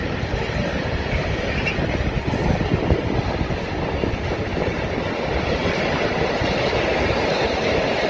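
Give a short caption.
Freight train of rail tank wagons rolling past at speed: a steady, continuous noise of wheels running on the rails, with no break or horn.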